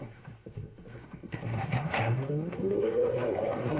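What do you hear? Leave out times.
LG front-load washing machine squealing from its seal as the drum turns.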